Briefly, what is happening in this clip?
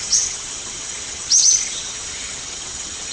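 Forest ambience: a steady high insect drone.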